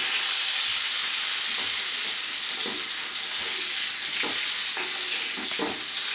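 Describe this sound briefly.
Pork steak sizzling in hot butter and oil in a cast-iron skillet, a steady frying hiss. A few short clicks now and then as a spoon bastes the meat with the pan fat.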